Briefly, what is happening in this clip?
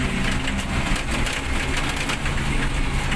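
A vehicle engine running steadily, heard from inside the cabin while driving on a wet road in heavy rain, with a constant hiss of rain and wet tyres over the engine hum.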